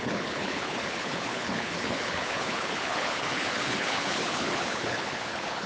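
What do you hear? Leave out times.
City street traffic noise as a Sapporo 3300-series streetcar runs past on its tracks.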